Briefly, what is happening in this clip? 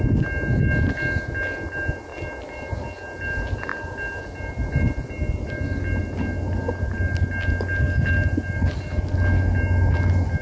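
Level-crossing warning bell ringing steadily, with the low rumble of a freight train passing over the crossing.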